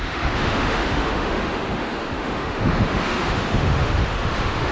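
Rough sea surging and washing against the rocks, with wind buffeting the microphone in irregular low gusts.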